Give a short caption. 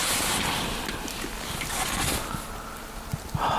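Wood fire of split logs burning in an open fire stand, with irregular small crackles and pops. A few brief rustling noises come in between.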